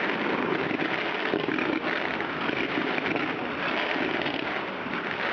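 Low-level fireworks, ground fountains and bursts, going off in a dense, continuous crackle of many small pops.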